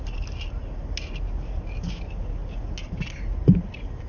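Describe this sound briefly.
Handling of a loop antenna kit and its padded carry bag: irregular small clicks, clinks and rustles as the tuner and the coax loop are lifted out and handled.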